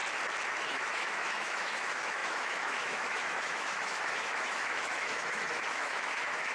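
Audience applauding steadily: dense, even hand-clapping.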